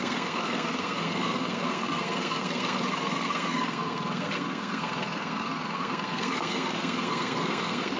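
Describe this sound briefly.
Small outboard motor running steadily as the boat moves along trolling.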